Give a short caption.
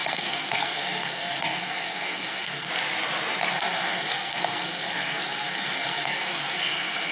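Steady sizzle of onions, garlic and mirepoix frying in oil in a pan. Over it, a few sharp, irregular knife taps on a plastic cutting board as bell pepper is diced.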